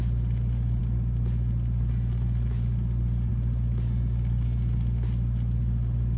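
Engine-driven welding machine running at a steady, unchanging speed, with faint irregular crackling over it from the flux-cored welding arc.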